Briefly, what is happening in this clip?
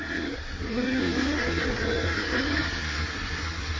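Two-stroke motocross bike engine, heard from the rider's helmet camera, revving hard and easing off over and over as the rider works through the gears around the track. The revs rise in quick climbing sweeps.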